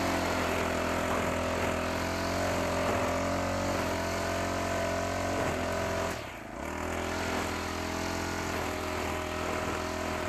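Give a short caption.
Honda GX35 four-stroke brush cutter engine running at cutting speed while trimming grass.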